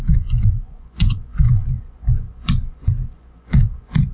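Typing on a computer keyboard: an irregular run of key presses with dull low thumps, a few of them sharper, louder clacks.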